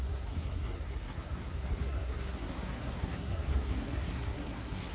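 Steady low rumble of road vehicles with engines idling, like traffic at an airport pick-up kerb.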